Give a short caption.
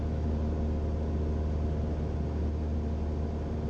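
Grumman Tiger's 180 hp four-cylinder Lycoming engine and propeller running steadily in flight, heard from inside the cabin as a loud, even drone with a deep hum and a steady pitched tone that doesn't change.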